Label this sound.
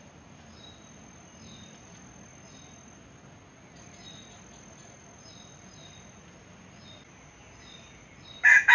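rooster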